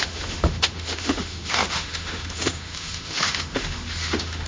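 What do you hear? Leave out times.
Ears of corn being tossed into a tray one after another: irregular knocks and clicks over a steady low hum.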